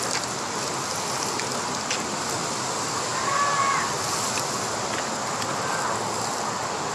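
Water pouring from the spout of a plastic watering can onto loose garden soil, a steady splashing stream.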